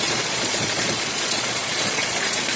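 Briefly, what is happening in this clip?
Steady rain falling on the leaves of a forest canopy, with many separate drops ticking close by.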